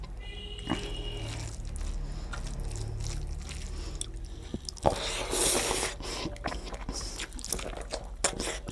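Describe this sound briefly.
Close-miked eating sounds of a man eating rice and egg curry by hand: wet chewing, lip smacking and crunching.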